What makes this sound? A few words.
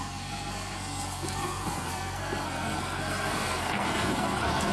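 tractor engine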